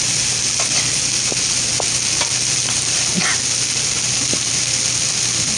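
Steady frying sizzle from food on a hot oiled griddle, with a few light clicks scattered through.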